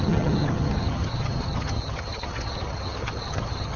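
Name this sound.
insects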